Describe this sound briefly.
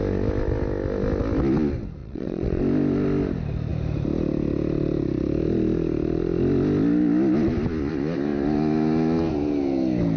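Yamaha motocross bike's engine revving up and dropping back again and again as the rider accelerates, shifts and eases off around the track.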